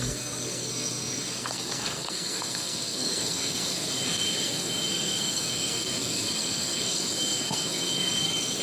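Insects droning steadily in several high pitches, with a thin, steady high whine joining about four seconds in. A couple of faint clicks come near the end.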